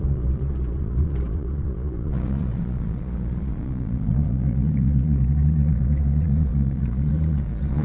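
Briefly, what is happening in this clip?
Car engine and road rumble, starting inside a small Honda kei car's cabin at highway speed.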